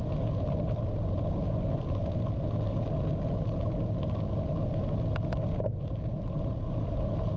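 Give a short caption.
Steady rushing noise from a bicycle ride: wind on the camera's microphone and the tyres rolling. It runs loud and even.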